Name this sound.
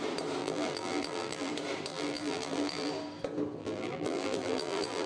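hammer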